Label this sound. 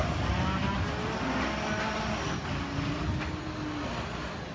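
truck engine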